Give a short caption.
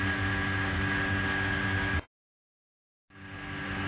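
Steady background hum and hiss of the recording.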